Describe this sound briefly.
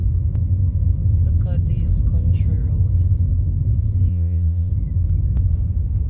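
Steady low rumble of a car being driven, heard from inside the cabin: engine and tyre road noise at a constant speed.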